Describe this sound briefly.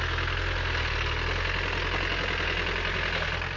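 Land Rover Discovery's Tdi turbodiesel engine running under load as the vehicle crawls up a rocky track.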